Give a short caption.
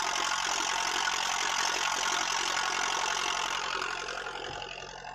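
Wooden fishing boat's engine running steadily under way, over the rush of water and wind.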